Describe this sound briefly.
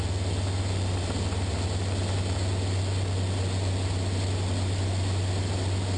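Sting light aircraft's piston engine and propeller running steadily in cruise flight, heard inside the cockpit: a loud, constant low drone with no change in pitch.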